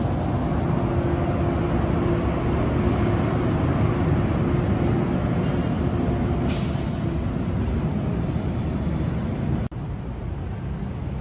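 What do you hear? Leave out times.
Heavy city traffic of cars, buses and trucks running past, a steady rumble of engines and tyres.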